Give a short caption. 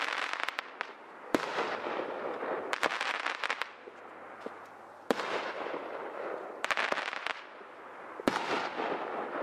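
Dominator 'Rip the Sky' 12-shot 500-gram firework cake firing.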